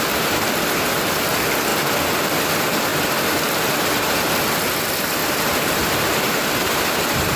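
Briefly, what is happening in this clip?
Heavy rain pouring steadily onto dense leafy vegetation, a continuous even hiss.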